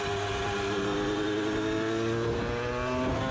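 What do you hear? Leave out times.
Small 50cc moped engines running under way, heard from the rider's own machine. The engine pitch climbs and falls again and again as the throttle opens and closes and the gears change, with wind on the microphone.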